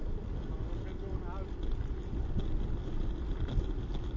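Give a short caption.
Wind buffeting the microphone of a bicycle-mounted camera, with the rumble of road-bike tyres on asphalt running steadily underneath.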